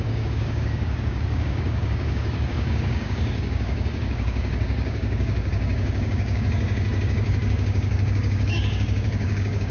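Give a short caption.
City street traffic.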